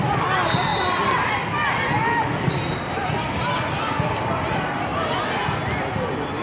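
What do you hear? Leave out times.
A volleyball rally on an indoor sport court in a large hall. The ball is struck by the players' arms and hands in scattered knocks, shoes squeak briefly on the court, and many voices call out and chatter in the background.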